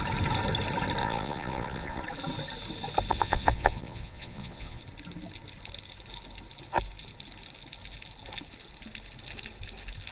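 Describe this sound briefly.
Scuba diver's exhaled bubbles rushing out of the regulator in a few long bursts, recorded underwater, with sharp clicks scattered between them.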